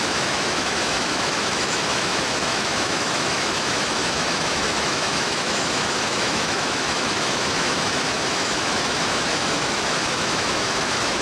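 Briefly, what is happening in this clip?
Steady rush of flowing river water from the Sorgue.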